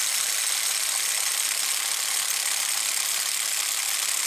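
Cordless impact wrench hammering steadily on a shaft nut of a Honda automatic transmission, working the tight nut loose. It stops abruptly just after the end.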